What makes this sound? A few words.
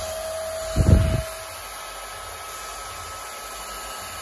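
angle grinder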